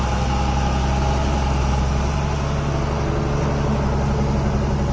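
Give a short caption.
Heavy cargo truck's diesel engine running steadily at low revs, a deep even drone with a faint steady whine above it.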